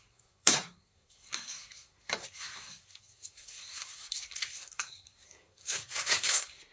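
Kitchen knife chopping through a bunch of water spinach stems onto a plastic chopping board. There are three separate cuts about a second apart, then a quicker run of cuts near the end.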